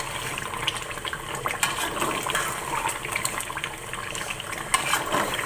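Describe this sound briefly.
Chicken korma bubbling and sizzling in a metal pot while a metal spoon stirs it, with scattered light clicks and scrapes of the spoon against the pot. The curry is being fried down with its oil risen to the top.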